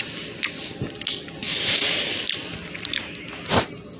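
Small plastic toy train pieces being handled: scattered light clicks and a short crinkly rustle about two seconds in, with one sharp click near the end.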